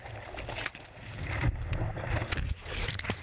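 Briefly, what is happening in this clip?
Seawater splashing, sloshing and rushing against a surfboard-mounted camera as a surfer paddles out through the surf, with heavy low rumbling churn and two loud hissing surges of whitewater.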